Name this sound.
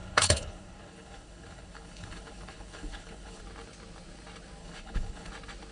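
firing shovel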